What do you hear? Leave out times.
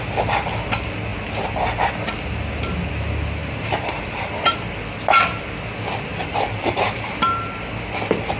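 Cleaver cutting raw beef into small pieces on a round wooden chopping board: irregular soft taps and knocks of the blade on the wood.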